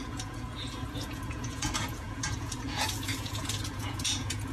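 Oil frying lightly in a nonstick pan as onion rings are lifted out, with three sharp clicks of metal tongs and a spatula against the pan over a steady low hum.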